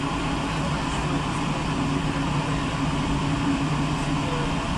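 Steady cabin noise inside a taxiing Boeing 777-200ER: an even low drone of the engines at taxi power with the hiss of the cabin air. It cuts off suddenly near the end.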